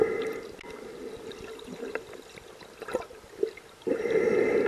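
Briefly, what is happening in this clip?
A snorkeler breathing through the snorkel tube.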